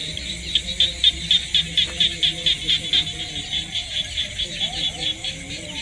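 Chorus of chirping insects, a high shrill pulsing about four to five times a second without a break.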